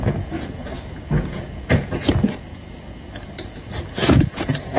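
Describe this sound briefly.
Slime being squeezed, dropped and pressed on a table: a series of short, soft smacks and squelches.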